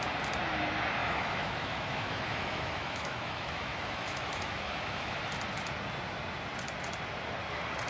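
Twin jet engines of an Airbus A330-300 airliner at takeoff thrust during its takeoff roll: a steady, even rush of jet noise with low rumble.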